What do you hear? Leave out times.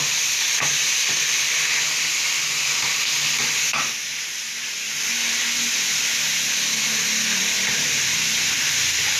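Ground pork with chopped onion and garlic sizzling in oil in a stainless steel pan, stirred and broken up with a metal spatula. The sizzle is steady for most of the time.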